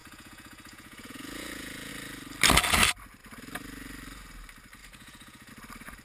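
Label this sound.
motorcycle engine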